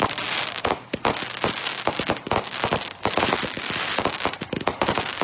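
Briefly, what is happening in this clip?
Aerial fireworks going off.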